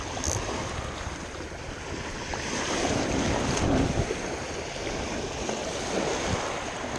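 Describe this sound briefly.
Small waves breaking and washing up a sandy shore, the surf rising and falling, with wind buffeting the microphone in low thumps.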